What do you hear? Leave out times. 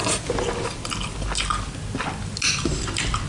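Close, quiet chewing and wet mouth sounds of someone eating dal and rice, with many scattered small clicks and smacks.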